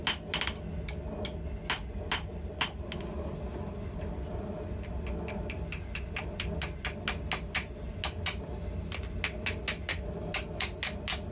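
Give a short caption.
Hand hammer striking a red-hot round steel bar on an anvil, bending it to shape.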